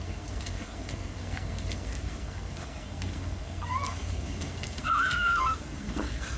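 Newborn kittens mewing: two short, high squeaks about halfway through, then a longer, louder wavering mew a second later, with faint clicks in between as the mother cat licks them.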